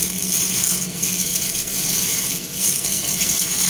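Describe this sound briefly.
Gloved hand dredging chicken pieces in a bowl of dry flour: soft patting, pressing and rustling of the plastic glove in the flour, over a steady hiss.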